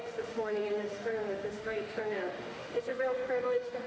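Speech: a woman talking into a podium microphone.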